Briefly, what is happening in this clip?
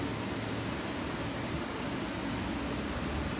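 Global M4 mechanical broom street sweeper running as it sweeps along the curb: a steady rushing noise from its brooms and machinery with a low engine hum underneath.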